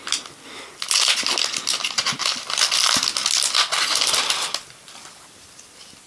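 Foil booster-pack wrapper being torn open and crinkled by hand: a dense crackling from about a second in, stopping short of five seconds.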